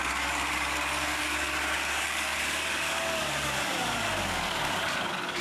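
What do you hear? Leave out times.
Caterpillar V130 forklift's engine running as the forklift drives and turns.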